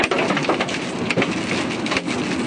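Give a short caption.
Hail and rain hammering on the car's roof and windshield, heard from inside the cabin: a dense steady din broken by many sharp cracks of individual hailstones striking.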